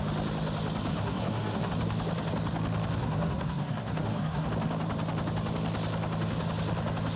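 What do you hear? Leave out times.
Bell UH-1 'Huey' helicopter running on the ground, its turbine engine and two-blade main rotor going steadily and loud.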